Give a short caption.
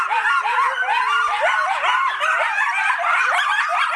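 Coyotes calling: a pack's chorus of many overlapping high, wavering yips and howls.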